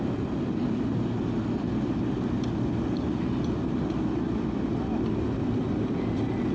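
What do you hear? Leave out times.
Steady low rumble of ship and tug engines across the water.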